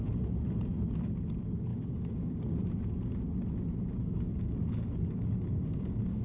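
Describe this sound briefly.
Airliner's jet engines running steadily at takeoff power, heard inside the passenger cabin, with a deep rumble of the takeoff roll.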